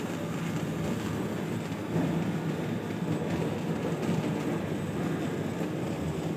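Paper plate lamination machine running steadily, its rollers and drive shafts making a continuous mechanical noise as the paper web feeds through.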